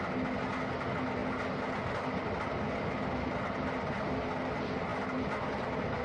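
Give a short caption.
Concrete pipe machine running, its steel pipe mould spinning on the suspended roller shaft: a loud, steady clattering rumble with a low hum that comes and goes and a higher steady whine.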